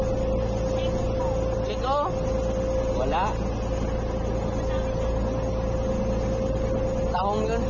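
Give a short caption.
Small passenger boat's engine running steadily under way: a constant drone with a steady high hum.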